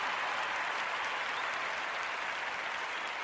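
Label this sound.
crowd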